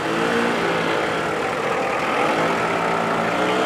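Small engine of a three-wheeled Piaggio Ape mini-truck running steadily as it drives past.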